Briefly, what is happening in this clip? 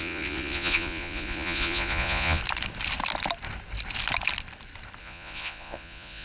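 Wind and rushing water buffet a chest-mounted action camera on a banana boat towed at speed, with frequent knocks and scrapes against the camera.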